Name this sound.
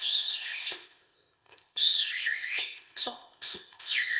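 oboe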